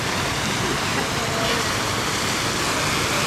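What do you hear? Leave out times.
Ocean surf washing on a sandy beach.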